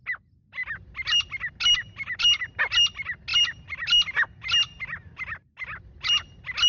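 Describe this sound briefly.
Grey francolin calling.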